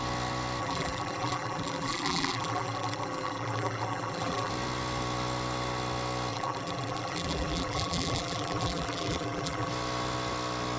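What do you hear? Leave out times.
Small petrol engine of a Frontier (Norwood) portable bandsaw mill running steadily while its blade cuts through a green ironbark log.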